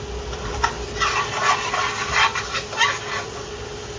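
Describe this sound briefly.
A wooden spoon stirring and scraping through a simmering cream curry sauce in a metal frying pan, over a soft sizzle.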